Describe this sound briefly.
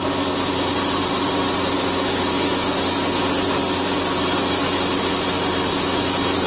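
CNC machining center milling the helical thread of a worm shaft on a fourth-axis rotary table with a small end mill: a steady high spindle whine over even machine and cutting noise.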